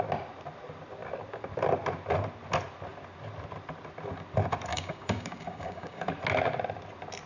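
Irregular small clicks and rustling from hand work on a push-in (backstab) wall outlet. A small screwdriver is pressed into the release holes and the copper wires are pulled out of the back of the outlet.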